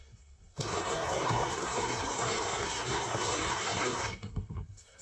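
Handheld stick (immersion) blender switched on in a small jug of purple-tinted cold-process soap batter, whirring and churning the batter for about three and a half seconds before it is switched off. It is a short pulse of blending to bring the batter to a thicker consistency.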